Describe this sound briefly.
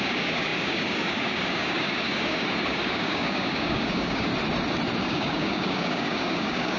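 Ocean surf breaking and washing up a sandy beach, a steady rushing noise.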